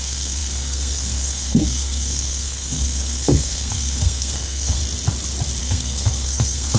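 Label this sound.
bacon sizzling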